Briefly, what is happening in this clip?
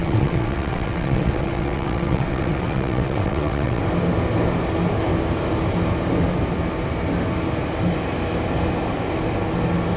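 Running sound of a JR 413-series electric motor car (MoHa 412) under way, with its MT54 traction motors and gearing humming at a steady pitch over rumbling wheel and rail noise.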